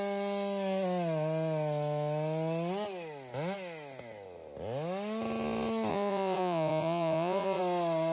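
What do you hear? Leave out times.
Large two-stroke chainsaw cutting through a shagbark hickory trunk. The engine revs up, holds a steady high pitch while the chain is in the wood, and its revs drop and pick up again several times.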